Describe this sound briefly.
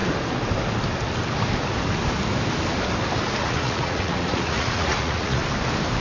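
Steady wash of water and wind on the microphone.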